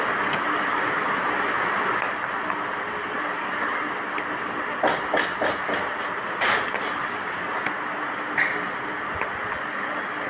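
Steady room hiss with a few faint, sharp clicks and taps scattered through it, most of them in the second half.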